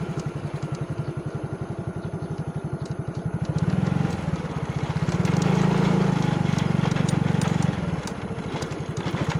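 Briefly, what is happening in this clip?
Small motorcycle engine running while riding, its note easing off and picking up again with the throttle.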